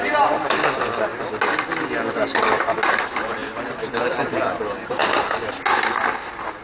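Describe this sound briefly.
A frontenis rally.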